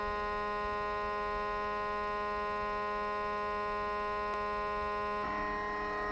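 Hobby CNC router cutting into a wooden board: a steady whine of several tones over a low hum from its stepper motors and spindle. The tones shift about five seconds in and again a second later, with a sliding rise and fall in pitch near the end as the machine's motion changes.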